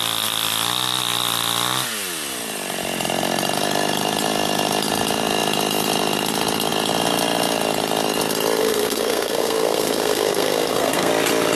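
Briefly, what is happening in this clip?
Two-stroke chainsaw engine running.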